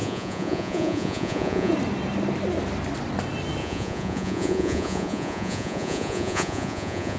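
Domestic flying pigeons cooing, several low coos following one another every second or so, with a single sharp click about six and a half seconds in.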